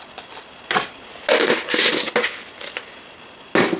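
A plastic supplement tub being handled: rustling, scraping and clicking from its plastic as it is closed, then a sharp knock near the end as it is set down on the counter.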